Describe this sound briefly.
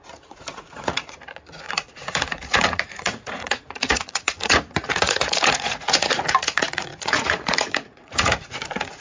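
Packaging being handled during an unboxing: a long stretch of dense crinkling and tearing.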